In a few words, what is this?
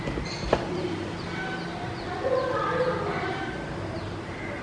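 knife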